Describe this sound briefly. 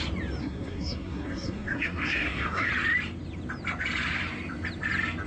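Poultry calling: many short, high, falling peeps of chicks.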